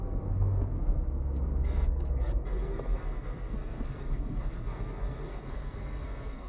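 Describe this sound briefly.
A car driving through town, heard from inside the cabin: a steady low rumble of engine and road noise, with a few short, sharp clicks.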